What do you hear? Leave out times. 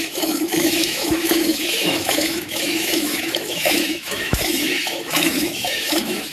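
Buffalo being milked by hand.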